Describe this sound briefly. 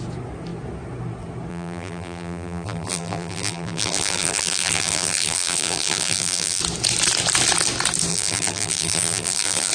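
Paper wrapper of a Lifebuoy soap bar being torn open and crinkled by hand.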